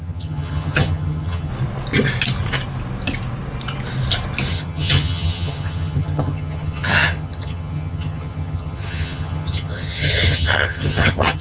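A person chewing a mouthful of spicy chicken noodles close to the microphone, with scattered sharp mouth clicks and smacks, the loudest about five seconds in and again near the end.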